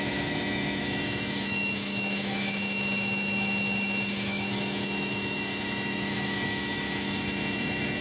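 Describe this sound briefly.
Spindle of a Bridgeport VMC 800/30 XP2 CNC vertical machining center running at its 12,000 RPM top speed: a steady whine made of several even tones.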